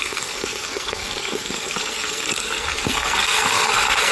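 Sliced potatoes frying in hot oil: a steady sizzle full of small crackles, growing louder about three seconds in.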